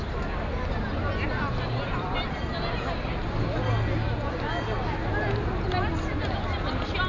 Nanjin Road, Shanghai - soundwalk
walking in the Store shopping district, Walking through the streets of many tourists, Binaural recording, Zoom H6+ Soundman OKM II